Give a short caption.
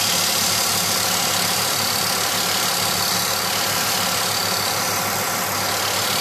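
Charnwood BD610 belt and disc sander running, its 750-watt induction motor giving a steady hum, while a wood block is pressed against the 10-inch disc.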